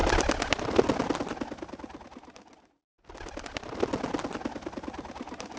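Birds calling in two stretches, each starting abruptly and fading away, with a brief silence between them about halfway through.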